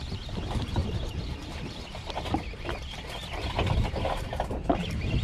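Steady low rumble with wind and water noise on a boat at sea, broken by irregular knocks and clicks.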